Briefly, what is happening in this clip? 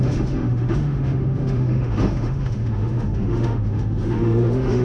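Renault Clio Rally5's turbocharged 1.3-litre four-cylinder engine heard from inside the cabin at full rally pace. The revs climb again and again, with sharp drops at the gear changes and when easing off for corners.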